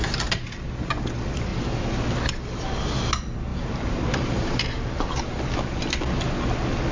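Metal chopsticks and a ladle clinking now and then against a small stainless bowl and the stew pot, a scattering of sharp clicks over a steady low hum.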